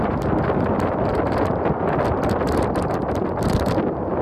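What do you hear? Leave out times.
Wind buffeting a phone's microphone on a moving 49cc scooter: a dense, steady rush with constant crackling pops.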